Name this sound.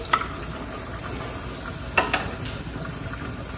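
mug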